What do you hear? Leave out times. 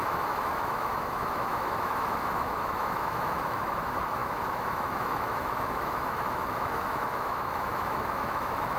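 Steady rush of wind and road noise from a motorcycle cruising at about 95 km/h, with wind on the microphone; no distinct engine note stands out.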